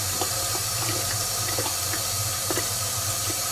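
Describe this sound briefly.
Gillette Fusion ProGlide Power cartridge razor, its vibration switched off, shaving stubble in short strokes heard as faint irregular scratchy ticks. Under it a steady rushing hiss like a running tap.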